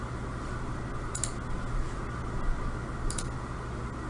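Two computer mouse clicks, each a quick double click of press and release, about two seconds apart, over a low steady hum.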